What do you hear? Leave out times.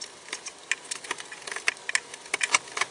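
Hand chisel and gouge paring out a hinge mortise in the edge of a wooden board, pushed by hand: a continuous run of small, irregular crisp clicks and scrapes as the edge cuts and lifts chips of wood.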